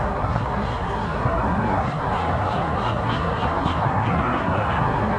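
A bird giving a quick run of short, high calls, several a second, starting about half a second in, over a steady low outdoor rumble.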